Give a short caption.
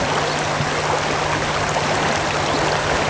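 River water rushing and splashing over stones in a shallow riffle.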